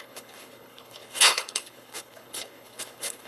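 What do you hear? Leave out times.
Metal tool clinking and scraping against the valve springs and retainers in the valve chamber of a small Briggs & Stratton engine block, in irregular sharp clicks.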